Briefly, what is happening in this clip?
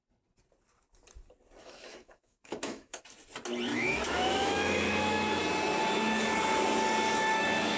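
Sanitaire commercial 16-inch upright vacuum cleaner: a few clicks and knocks.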